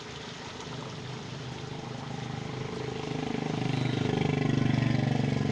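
A motor vehicle's engine passing close by, growing louder from about halfway and loudest near the end, over the steady rush of a small stream.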